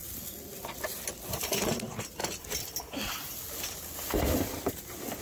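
Dry hay rustling and crackling as it is handled, with scattered light clicks and two louder knocks, the loudest about four seconds in, as a plastic feed tub is moved against the hay.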